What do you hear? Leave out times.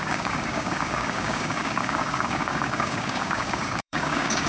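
Saury kimchi stew bubbling at a steady boil in a stainless steel pan.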